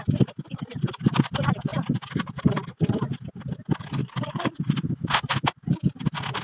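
Irregular knocking and clicking of a steel slotted angle-bar shelf rack being handled and its bolts screwed in.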